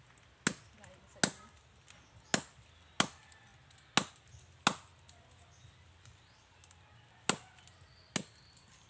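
Bolo knife chopping into a palm trunk: about ten sharp blade strikes at an uneven pace, seven in quick succession, then a pause of a couple of seconds before three more.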